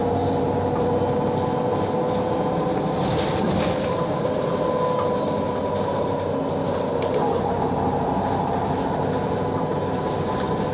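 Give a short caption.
Cabin sound of a Mercedes-Benz O 530 Citaro city bus driving.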